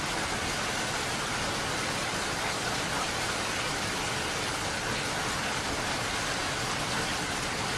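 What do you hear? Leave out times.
Steady rain pattering on a window pane, a dense even hiss of drops.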